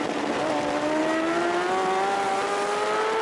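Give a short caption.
Racing superbike's engine over a heavy rush of wind, heard from an onboard camera. The engine note sinks while the bike brakes hard.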